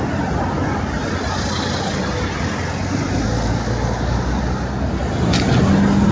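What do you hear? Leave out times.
City road traffic: car engines and tyre noise as a steady low rumble.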